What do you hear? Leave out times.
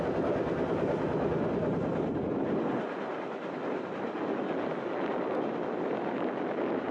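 Engine of a motorised river boat running steadily under way, a low rhythmic chugging with rushing wind and water.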